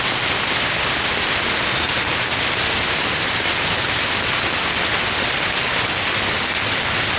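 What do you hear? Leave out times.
Steady rain falling on wet ground, an even hiss with a few sharper single drop impacts standing out.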